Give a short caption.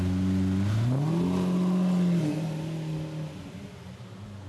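Lamborghini Murciélago roadster's V12 engine pulling away: the engine note drops and holds.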